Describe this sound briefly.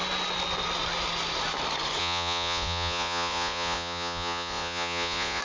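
Homemade robot lawn mower on grass. Knocks and rattling come first.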